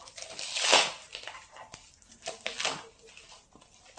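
Plastic wrapping crinkling and rustling in bursts as it is cut and pulled off a small parcel by hand, loudest about a second in.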